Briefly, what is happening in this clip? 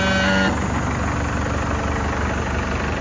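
Mitsubishi Rosa minibus's 4M51 four-cylinder diesel idling steadily.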